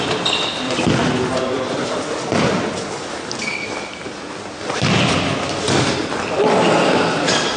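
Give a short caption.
Live futsal play on an indoor hard court: the ball is kicked and bounces on the floor again and again at irregular intervals, with players shouting to each other, all echoing in a large sports hall.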